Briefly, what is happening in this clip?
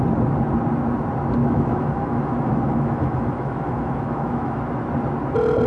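Low steady hum inside a car cabin.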